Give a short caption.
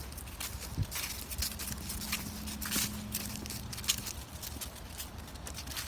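Footsteps of walking shoes on a dirt path scattered with dry leaves and twigs, a steady run of short scuffs and crackles.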